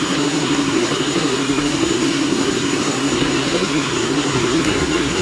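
Steady low mechanical hum made of several constant tones, like a motor or machine running, over faint hiss.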